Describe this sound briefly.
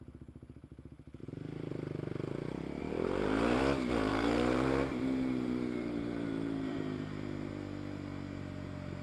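KTM Duke 390 single-cylinder engine running through an aftermarket Pipewerx full-system carbon exhaust while the bike rides in traffic. The revs climb and drop off repeatedly.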